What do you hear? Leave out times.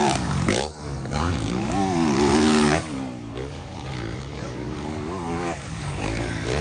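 Motocross bikes racing on a dirt track, their engines revving hard and dropping back again and again as riders accelerate out of turns and over jumps. The pitch keeps rising and falling, with more than one bike heard at once at times.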